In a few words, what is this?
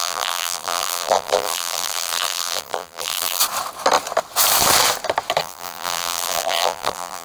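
vegetation rustling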